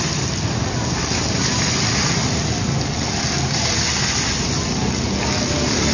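Fountain's vertical water jet splashing down into its basin: a steady rushing hiss that swells and eases as the jet changes height, over a low rumble.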